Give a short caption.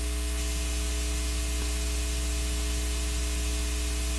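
Steady electrical hum under an even hiss, with a few faint fixed tones above the hum.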